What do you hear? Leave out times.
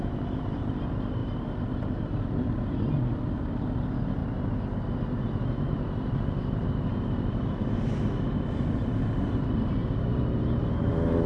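Motorcycle engines running at low speed in a slow-moving group of bikes, over a steady low rumble of road and wind noise.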